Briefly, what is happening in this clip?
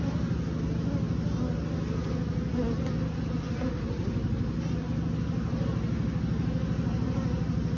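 Steady hum of many honeybees buzzing together in a colony.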